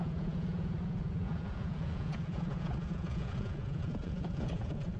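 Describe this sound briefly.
Motorcycle under way on the road: engine running steadily with road noise, with no pause.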